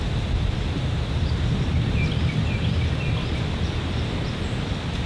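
Steady outdoor background noise with a low rumble, and a short series of faint bird chirps a little past the middle.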